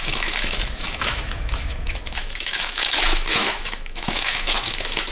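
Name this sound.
card pack wrapper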